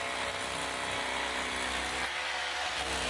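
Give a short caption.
Ridgid Octane cordless hammer drill running in hammer-drill mode, a long masonry bit boring into cured concrete. It runs steadily.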